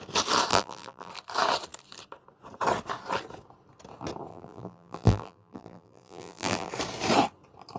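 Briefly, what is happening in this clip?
Cardboard shipping box being torn open and its packing handled: irregular bursts of tearing, crunching and scraping.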